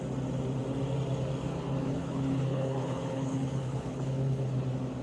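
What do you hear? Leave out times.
Lawn mower engine running steadily, a low drone with a few constant tones, swelling and easing slightly in loudness.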